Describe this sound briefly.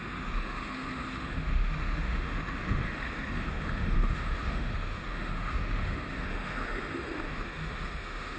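Inflatable rescue boat under way on choppy sea: steady motor and rushing water, with wind buffeting the microphone and a low rumble that swells a couple of times.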